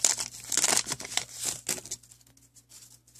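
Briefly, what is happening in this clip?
Trading-card pack wrapper being torn open and crinkled.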